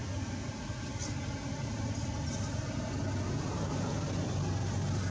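An engine running steadily: a loud low hum under an even hiss, with no change in pitch or level.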